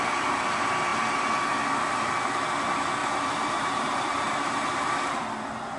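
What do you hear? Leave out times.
Handheld hair dryer running continuously, a steady rush of air with a motor whine.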